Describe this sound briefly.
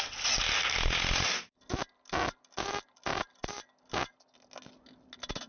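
Metal hand tools clinking and clicking on a strut while spring compressors are worked on a coil spring. The sounds are scattered clicks and clanks.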